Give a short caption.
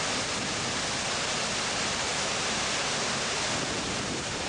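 Large waterfall pouring down a rocky gorge: a loud, steady rush of falling water.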